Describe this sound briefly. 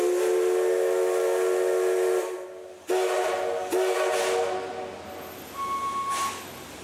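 Steam whistle of C11-class tank locomotive C11 325.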